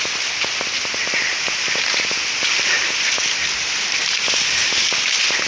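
Rustling and crackling from a handheld camera being carried along: many small irregular crackles over a steady hiss.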